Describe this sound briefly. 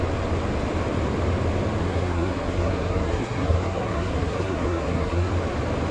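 Steady in-flight cockpit noise of a HondaJet: air rushing over the airframe together with the drone of its two GE Honda HF120 turbofans.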